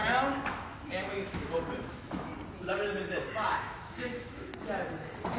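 Speech: a voice talking throughout, the words not made out.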